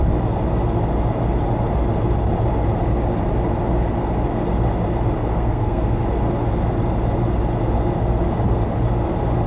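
Large electric box fan running steadily: an even low drone with a constant motor hum.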